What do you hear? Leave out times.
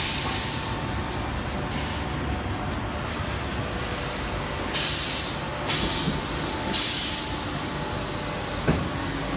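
EPP shape moulding machine running with a steady mechanical noise, broken by short hisses of venting from its valves.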